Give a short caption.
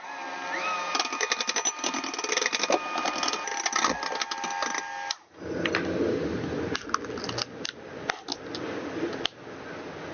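Electric hand mixer whipping heavy cream in a glass bowl.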